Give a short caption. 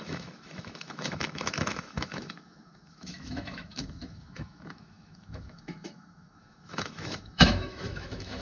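Peach wood chips rustling and pattering onto hot charcoal in a small kettle grill, with the paper bag crinkling.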